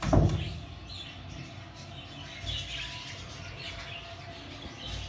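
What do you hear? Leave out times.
Budgerigars chirping and squeaking, with many short high calls going on all the while.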